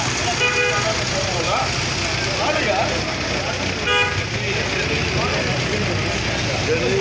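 Two short vehicle horn toots, about half a second in and again about halfway through, over a crowd of marchers talking and a steady low street rumble.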